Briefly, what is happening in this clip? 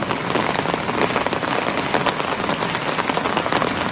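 Steady rain falling, a dense patter of drops over an even hiss that holds at the same strength throughout.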